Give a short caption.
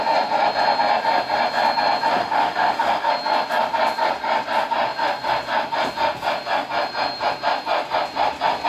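Model trains running on the layout's track: a steady mechanical whirr with a fast, regular clicking pulse through it.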